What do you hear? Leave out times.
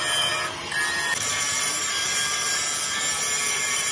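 Angle grinder with a cutting disc cutting through a Hino truck's steel chassis rail, a steady high whine over a gritty hiss.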